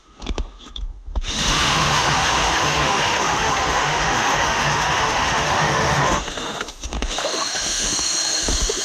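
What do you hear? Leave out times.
Cordless drill driving an ice auger through lake ice: two long runs of loud grinding whir, with a stretch of irregular knocks and thumps between them.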